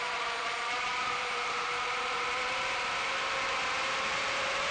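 Small brushless drone motors (RCX1407 3200kv) and propellers whining at a nearly steady pitch, part-throttle after a throttle-down, starting to climb again right at the end.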